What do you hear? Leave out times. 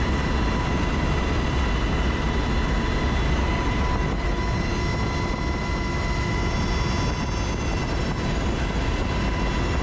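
UH-60 Black Hawk helicopter in flight, heard from inside the cabin: its twin turboshaft engines and rotors make a loud, steady noise, with several steady high whine tones over it.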